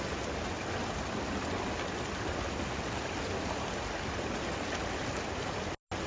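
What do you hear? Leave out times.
Water rushing steadily through a concrete canal gate, a constant even rush with no change in strength.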